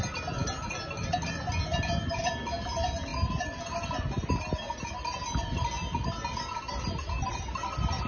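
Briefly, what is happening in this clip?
Many cowbells on walking cattle clanking and ringing irregularly, several bell tones overlapping.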